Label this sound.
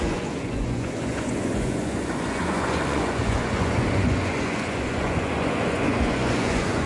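ocean waves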